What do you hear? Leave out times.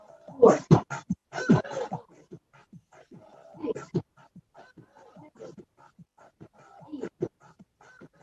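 A person breathing hard, with short voiced exhalations, and feet landing on the floor during a cardio workout. The sounds are irregular.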